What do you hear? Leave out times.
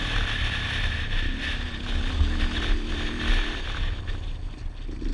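Yamaha Raptor 250 quad's single-cylinder four-stroke engine under race load, revving up and easing off again and again.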